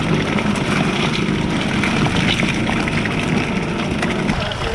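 A fishing boat's engine running steadily, with water and scattered light clicks over it. The rumble dips briefly near the end.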